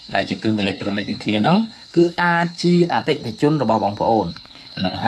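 A man speaking Khmer in continuous narration, with a faint steady high-pitched whine behind his voice.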